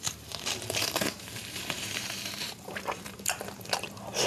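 A person eating a large piece of curried mutton by hand: soft, wet chewing and biting with meat tearing from the bone, and a sharp click about three and a half seconds in.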